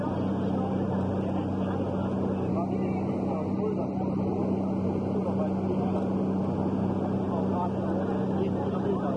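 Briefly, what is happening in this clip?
Engine of a small lake ferry boat running steadily, a constant low drone heard from on board.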